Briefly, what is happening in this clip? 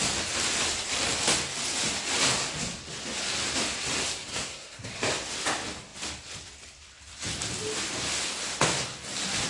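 Loose clear plastic wrapping on a large cardboard box crinkling and rustling as it is handled and pulled at, in irregular spells with a couple of brief lulls.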